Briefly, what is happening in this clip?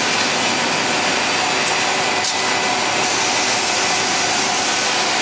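Selco panel saw running.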